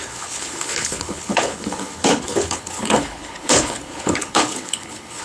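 Scattered light knocks and clicks, about six in the space of a few seconds, in a small tiled room.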